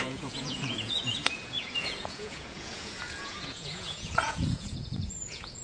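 Small birds chirping and calling in woodland, short high notes in quick runs, with people's voices talking low underneath. A single sharp click about one and a half seconds in.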